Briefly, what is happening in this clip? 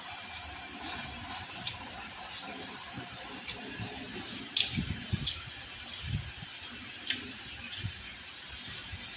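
Close-up chewing of crispy deep-fried pork belly and rice: wet mouth sounds with scattered sharp crackles from the crunchy skin, over a steady background hiss.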